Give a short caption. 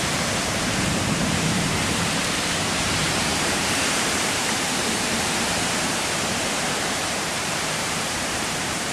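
Thunderstorm downpour: heavy rain pouring steadily in gusty wind.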